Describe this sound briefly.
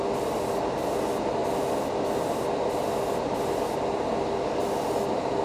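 Gravity-feed airbrush spraying silver lacquer in repeated short hissing bursts as the trigger is worked on and off, over the steady hum and rush of a spray booth exhaust fan.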